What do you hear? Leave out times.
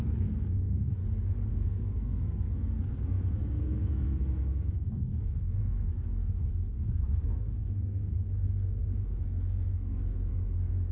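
2013 Scania R440 truck's straight-six diesel running under way, a steady low rumble heard inside the cab.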